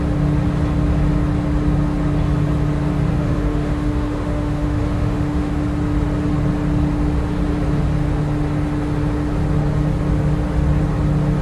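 Outboard motor running at a steady speed with the boat under way: an even drone with a constant hum.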